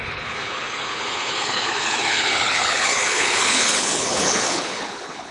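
Twin-engine jet airliner on landing approach passing low overhead. The jet engine noise builds to a peak about three and a half seconds in, with a whine that falls in pitch as the plane goes over, then fades.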